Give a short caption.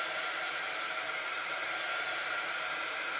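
Handheld craft heat gun running steadily, a rush of blown air with a faint motor whine, drying glue.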